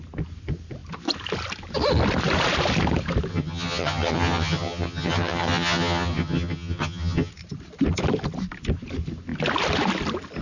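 Water splashing in spells as a hooked snapper is brought to the surface and netted beside a jet ski, with many short knocks and clicks of rod and landing net against the hull.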